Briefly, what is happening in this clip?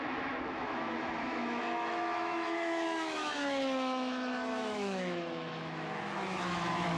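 Two Group C sports-prototype race cars at speed, coming closer and passing by.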